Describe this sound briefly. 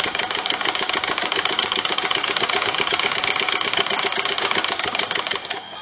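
Electric motor of a 1/10 scale Markie model engine driving its belt and moving works with a rapid, even mechanical clatter.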